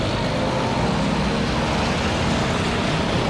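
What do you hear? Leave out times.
A long procession of small two-stroke mopeds riding past one after another, many engines running at once in a steady, overlapping buzz, with engine notes rising and falling as riders pass and change throttle.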